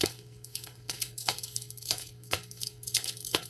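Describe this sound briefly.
Tarot cards being shuffled and handled by hand: irregular light snaps and clicks of card on card, over a faint steady hum.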